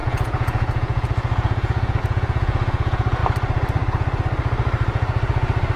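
Motorcycle engine running steadily at low speed, its exhaust pulsing rapidly and evenly.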